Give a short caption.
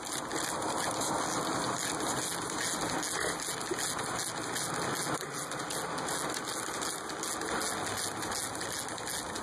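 Gloved hands handling and threading a brake hose banjo bolt and its washers into a brake caliper: scattered light metal clicks and rubbing.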